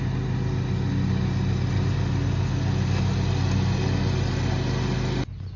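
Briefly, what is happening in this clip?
Riding lawn mower engine running steadily at one speed.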